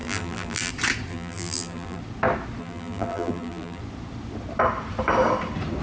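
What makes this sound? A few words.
frying pan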